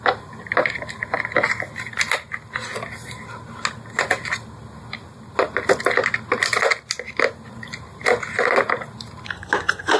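Plastic clicks, taps and rustling as a battery pack and its wired connector are worked into the battery compartment of a cordless vacuum. The sounds come in several short irregular clusters.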